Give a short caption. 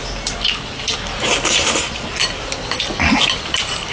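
Chopsticks clicking and tapping against a ceramic rice bowl and a metal stew pot while eating, many short clicks scattered throughout.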